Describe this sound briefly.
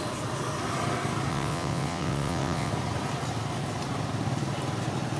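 A steady low background rumble with no clear start or stop and no animal calls.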